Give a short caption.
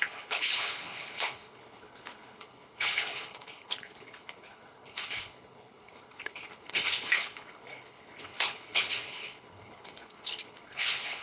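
Raw eggs tapped against the rim of a ceramic bowl and their shells cracked and pulled apart, with clinks of a fork on the bowl: a string of irregular sharp knocks and short crackles.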